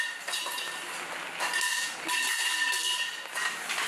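Aluminium folding cots being unfolded and set up: metal frames and legs clanking and clicking into place, with short metallic rings.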